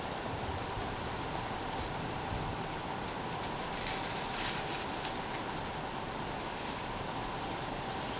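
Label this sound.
bird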